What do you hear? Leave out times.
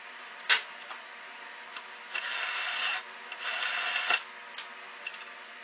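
Bursts of hissing from a tool working the sheet metal of a pickup's rusted rocker panel.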